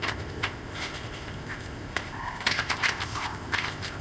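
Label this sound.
flatbread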